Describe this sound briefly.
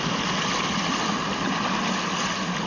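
Rushing water of a whitewater river heard from a kayak.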